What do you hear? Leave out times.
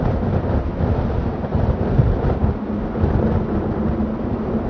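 Airbus A350-900 airliner's Rolls-Royce Trent XWB turbofans at takeoff thrust during the takeoff roll: a loud, steady, deep rumble.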